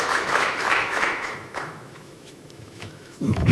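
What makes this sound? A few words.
audience applause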